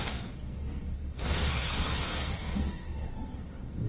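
A person exhaling a large cloud of vapour after a drag on a vape: a short breathy puff at the start, then a longer hiss of about a second and a half near the middle.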